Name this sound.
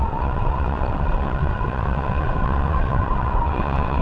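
wind noise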